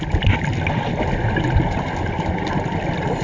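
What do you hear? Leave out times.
Underwater sound of a scuba diver breathing through a regulator.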